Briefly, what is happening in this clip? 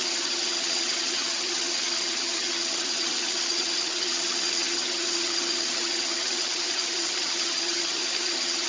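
Steady drone of the Extra 300L's piston engine and propeller heard inside the closed cockpit, with rushing air and several constant hum tones, holding an even pitch and level at steady power.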